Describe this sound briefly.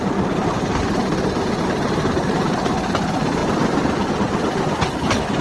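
Bamboo train (norry) running along the rails: its small engine running steadily under the rumble of the wheels on the track, with an occasional sharp clack.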